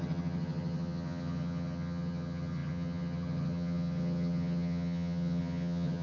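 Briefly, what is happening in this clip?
Toyota 1JZ 2.5-litre turbocharged straight-six idling steadily, just after being started from cold after a long spell without running.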